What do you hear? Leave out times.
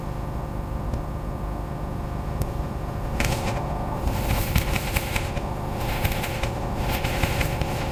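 Wind buffeting the chest-mounted camera's microphone, a loud steady low rumble.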